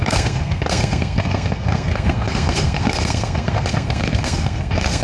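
Large aerial fireworks display: many overlapping bangs and pops in quick succession over a continuous low rumble of shells bursting.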